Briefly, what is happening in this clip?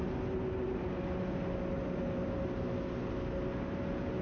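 Jet ski engine running steadily at cruising speed over a rushing hiss.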